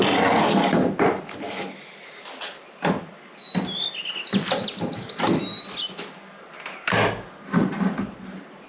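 A series of knocks and clatters, the sharpest about seven seconds in, with a small bird chirping a short run of high notes in the middle.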